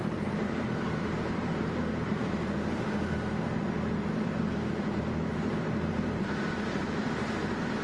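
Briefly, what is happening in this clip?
Jenova Line high-speed passenger ferry running at speed.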